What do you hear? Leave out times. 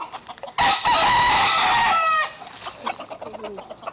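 Gamecocks crowing.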